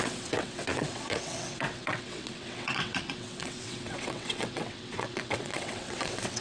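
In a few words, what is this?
plastic toys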